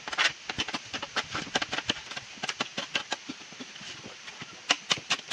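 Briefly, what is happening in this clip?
Dry leaves and twigs crackling and snapping in quick, irregular clicks as a patch of jungle ground is cleared by hand.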